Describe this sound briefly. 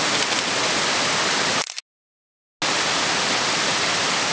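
Mountain stream rushing, a loud steady hiss of water.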